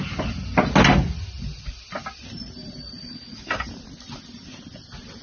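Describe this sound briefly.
Wooden knocks and clacks as sticks of firewood and split bamboo are handled and pushed into the firebox of a clay wood-burning stove.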